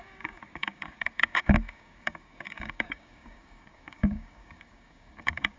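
Wind buffeting an action camera's microphone in tandem paraglider flight, with irregular clicks and rustles from the harness and camera mount. Two heavier thumps come about one and a half seconds in and again about four seconds in.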